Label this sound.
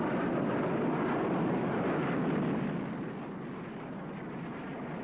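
jet aircraft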